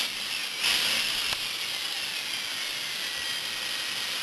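Mitsubishi Cordia's freshly rebuilt turbocharged engine, heard from inside the cabin, blipped twice near the start and then settling, with a whistle sliding down in pitch as the revs fall.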